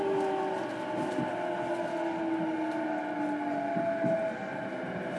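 Running sound inside an E233-series electric train's motor car: the traction motor and inverter whine slides slowly down in pitch as the train slows, over steady wheel and rail noise.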